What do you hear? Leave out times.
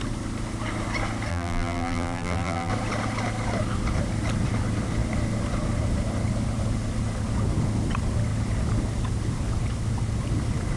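Radio-controlled model hydroplane running across light chop, a steady motor drone whose pitch wavers a little, with wind noise underneath.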